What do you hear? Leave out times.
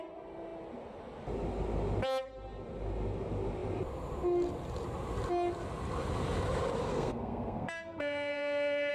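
Several British diesel passenger trains sounding two-tone horns, short blasts each pairing a higher note with a lower one, repeated many times across different trains. The rumble of the approaching trains fills the gaps between the blasts.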